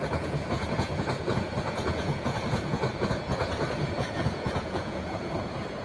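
Bangladesh Railway Intercity passenger coaches rolling past, their wheels clattering steadily over the rail joints with a dense rumble and rattle of the running gear.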